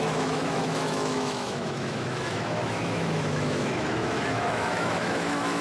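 IMCA stock car V8 engines racing on a dirt oval, running hard and steadily, their pitch rising and falling.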